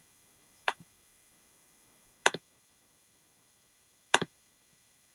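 Three single, sharp clicks, a second and a half to two seconds apart, against near silence: computer mouse clicks while a screen share is being set up.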